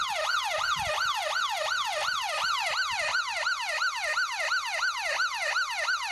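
SAMU ambulance siren in its fast yelp mode, its pitch sweeping up and down about four times a second.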